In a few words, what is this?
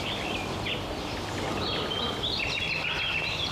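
motorboat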